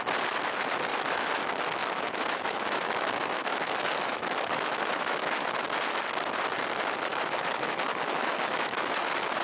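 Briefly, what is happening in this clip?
Steady, loud rushing of wind and running noise from a moving passenger train, heard at an open carriage window while the train travels at speed.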